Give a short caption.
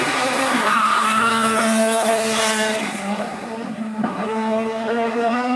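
Audi car engine: first running at a wavering, fairly steady pitch.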